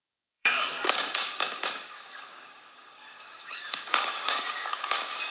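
Several sharp gunshot cracks in quick succession from a handheld phone recording, starting suddenly about half a second in, then a lull with noise, and more sharp cracks about four seconds in.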